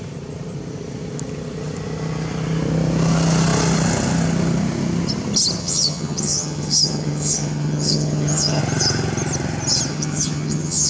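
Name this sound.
motor vehicle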